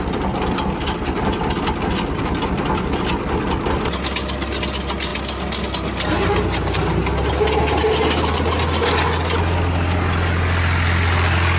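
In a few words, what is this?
diesel engine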